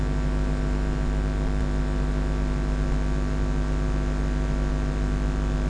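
Steady electrical mains hum with a faint hiss.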